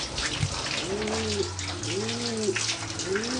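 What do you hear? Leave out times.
Racing pigeons cooing.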